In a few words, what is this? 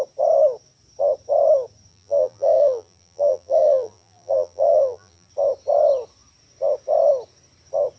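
dove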